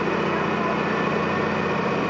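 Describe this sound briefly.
KiHa 200 series diesel railcar heard from inside the cabin as it pulls away from a stop: a steady diesel engine and running rumble.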